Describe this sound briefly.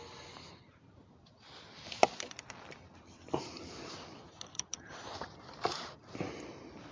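Scattered light clicks and knocks.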